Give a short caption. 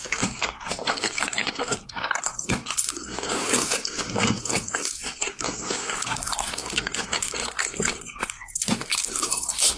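Close-up chewing and crunching of lettuce-wrapped rice pancakes, with many irregular short crunches and clicks.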